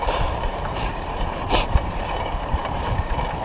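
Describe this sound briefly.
Steady wind and tyre rush of a bicycle ridden on a paved road, picked up by a handlebar-mounted action camera.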